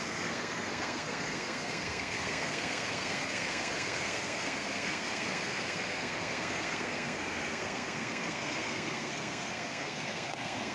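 A torrent of muddy floodwater rushing steadily along a street, a continuous even wash of water noise.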